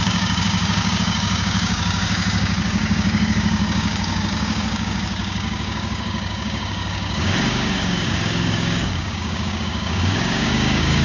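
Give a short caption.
Royal Enfield Continental GT 650's 648 cc parallel-twin engine idling in neutral through its stock exhaust, with several short throttle blips that briefly raise the revs.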